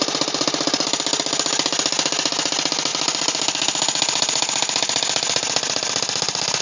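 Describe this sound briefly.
Handheld jackhammer hammering continuously as its chisel breaks up rocky ground.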